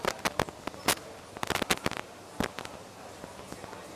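Clear plastic gift wrapping crinkling close to the microphone as it is handled: a run of sharp, irregular crackles, thickest in the first three seconds.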